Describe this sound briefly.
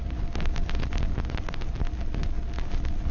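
Vinyl LP surface noise in the silent groove between two tracks: irregular crackles and pops, a few of them sharper, over a steady low rumble.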